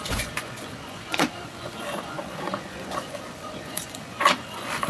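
A few faint clicks and knocks as painting supplies, a plastic paint palette among them, are handled on a wooden desk, with one sharp click about one and a half seconds in and another a second before the end.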